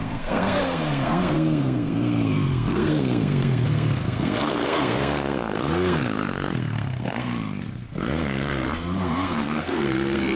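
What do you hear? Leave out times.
Yamaha YZ450F's four-stroke single-cylinder motocross engine revving hard and backing off again and again, its pitch rising and falling as the bike is ridden on a dirt track.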